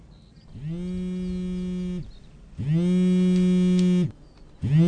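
A mobile phone on vibrate buzzing three times, each buzz a little over a second long with its pitch sliding up as it starts and down as it stops. Each buzz is louder than the last.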